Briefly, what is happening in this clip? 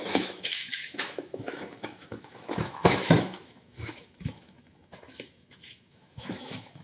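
Utility knife slicing the packing tape on a cardboard shipping box.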